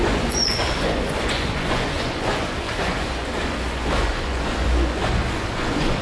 Ascolto il tuo cuore, città. I listen to your heart, city. Several chapters **SCROLL DOWN FOR ALL RECORDINGS** - “Shopping au marché ouvert sur la place at the time of covid19” Soundwalk
“Shopping au marché ouvert sur la place at the time of covid19” Soundwalk
Chapter XXXI of Ascolto il tuo cuore, città. I listen to your heart, city.
Thursday April 2nd 2020. Shopping in the open air square market at Piazza Madama Cristina, district of San Salvario, Turin, twenty three days after emergency disposition due to the epidemic of COVID19.
Start at 10:44 a.m., end at h. 11:11 a.m. duration of recording 26’58”
The entire path is associated with a synchronized GPS track recorded in the (kml, gpx, kmz) files downloadable here: